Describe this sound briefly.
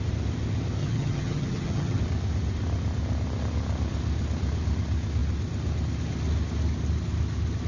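Radial piston engine of a single-engine WWII-era warplane running at taxi power, a steady low propeller drone.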